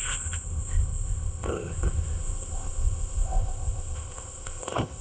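Steady high-pitched drone of insects in summer vegetation, with a few sharp clicks near the end.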